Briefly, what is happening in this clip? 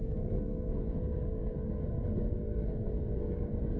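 Sport motorcycle's engine running steadily at cruising speed, heard from the rider's seat with heavy wind rumble on the microphone.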